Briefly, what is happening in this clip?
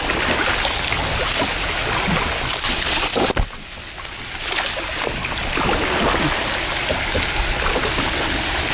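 Kayak paddling on a slow river: a double-bladed paddle dipping and splashing, with water running off the blades, and several sharp knocks spaced through.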